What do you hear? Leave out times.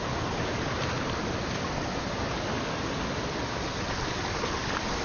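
Steady rush of fast-flowing river water.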